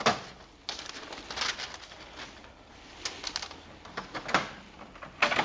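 Scattered light taps and clicks, singly and in small clusters, with faint handling noise between them; the loudest come near the end.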